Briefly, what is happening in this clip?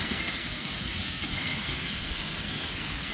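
Strong wind blowing, a steady rushing noise with a low rumble.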